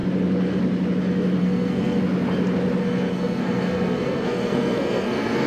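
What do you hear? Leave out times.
HO scale model trains running on the track: a steady motor hum with wheels clicking over the rails.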